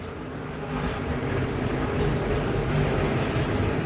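A field of IMCA Modified dirt-track race cars, their V8 engines running at speed around the oval, a steady drone that grows a little louder about a second in.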